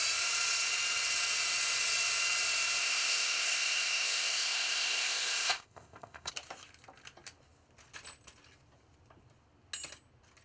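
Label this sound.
cordless drill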